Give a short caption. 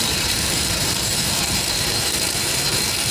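Norman T300 flat-twin petrol marine engine running steadily.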